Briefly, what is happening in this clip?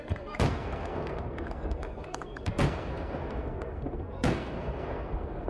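Daytime fireworks display.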